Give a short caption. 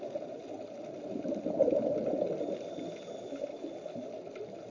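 Underwater sound of a scuba diver breathing.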